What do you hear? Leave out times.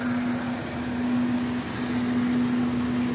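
US Navy LCAC assault hovercraft running on the beach: its gas turbines and ducted propellers keep up a loud, steady roar with a constant droning note.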